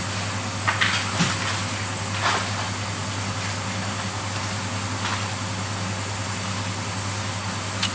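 Small clicks and taps of a watchmaker's steel screwdriver and tweezers against a Seiko 7S26B watch movement and its holder during assembly: a few light clicks about a half to two and a half seconds in and two more close together near the end. Under them, a steady hiss with a low hum.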